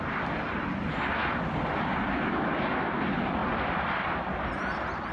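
Boeing 737-700's CFM56-7B jet engines on the landing rollout: a loud rushing jet noise that swells about half a second in and eases off near the end.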